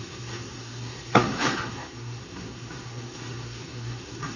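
A metal spoon scraping and clinking in a frying pan of vegetarian meat, onion and sweet pepper frying with a faint sizzle. There is one loud clatter about a second in and a few lighter taps later, over a steady low hum.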